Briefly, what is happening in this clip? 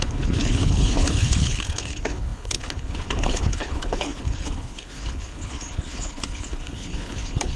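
Trek Fuel EX mountain bike riding dirt single track: the rear hub's freewheel ratchet buzzes in stretches while coasting, over a low rumble of tyres and wind.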